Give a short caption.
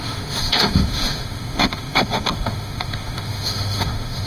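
Scattered light clicks and taps, irregular and a dozen or so in all.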